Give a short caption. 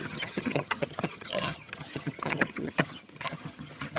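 Several pigs grunting and squealing as they crowd together over bread treats, with chewing and smacking between the calls.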